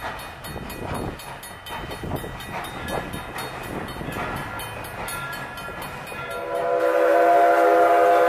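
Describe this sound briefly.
Steam locomotive CNJ 113, a 0-6-0 switcher, working with exhaust chuffs as it approaches.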